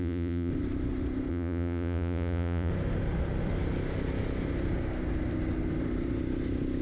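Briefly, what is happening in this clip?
Motorcycle engine running at a steady cruise, heard from a camera mounted low on the bike, over a steady rush of wind and road noise.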